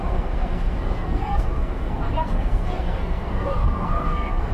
Tallinn-Helsinki ferry
on a sea road to Helsinki
Kelnase, Harju maakond, Estonia, October 2017